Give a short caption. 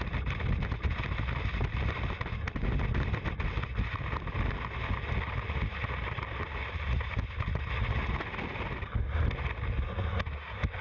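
Coomba ski running over snow, heard through a camera mounted on the ski itself: a loud, continuous rumbling rush with scraping hiss.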